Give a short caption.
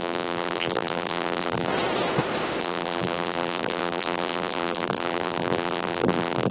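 Small foam sponge tool dabbed onto an ink pad and onto paper: soft, irregular taps and pats over a faint steady hiss.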